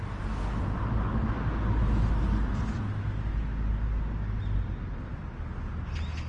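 Steady outdoor rumble of traffic, swelling slightly around one and a half to two and a half seconds in, with a few brief faint high sounds near the end.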